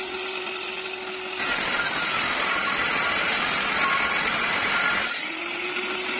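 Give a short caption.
Bench-mounted table saw running while a long white panel is ripped.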